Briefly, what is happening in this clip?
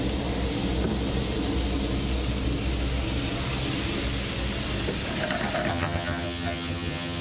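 Commercial kitchen gas burners on a high flame and chicken frying in a pan: a steady hissing roar with a low hum underneath.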